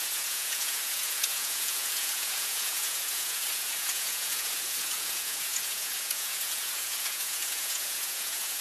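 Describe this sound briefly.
Heavy rain pouring steadily in a severe thunderstorm.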